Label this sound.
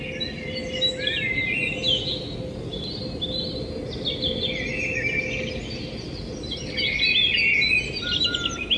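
birds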